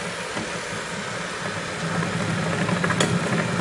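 Kinetic sculpture mechanism running: a steady low mechanical hum that grows louder from about halfway through, with one sharp click just after three seconds.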